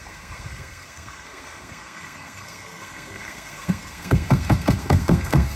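A steady noisy hiss. About three and a half seconds in comes a quick run of loud thumps, about five a second for two seconds: a hand patting or slapping the top of a large cardboard box.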